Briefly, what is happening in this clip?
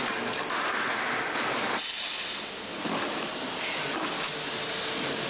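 Vacuum forming machine running with a formed plastic sheet held on the mould: a loud, steady rush of air over a steady hum.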